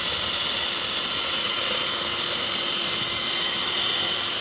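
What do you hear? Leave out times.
Electric hand mixer running steadily, its twin beaters whipping a cooled milk and vanilla mixture to a froth for ice cream.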